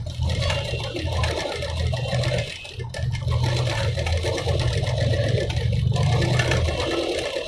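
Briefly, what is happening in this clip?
Electric sewing machine running steadily as it stitches a seam around a curved blouse neckline.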